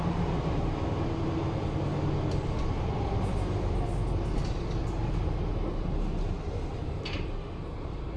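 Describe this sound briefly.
Ride noise inside a Mercedes-Benz Conecto G articulated city bus under way.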